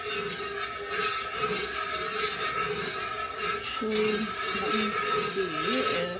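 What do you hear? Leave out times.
A metal utensil slowly stirring melted candle wax in an aluminium pouring pitcher, with soft repeated scrapes against the pot, over a steady hum.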